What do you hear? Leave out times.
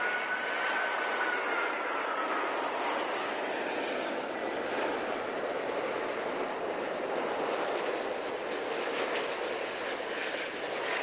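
Airbus A380 airliner's four jet engines on landing approach.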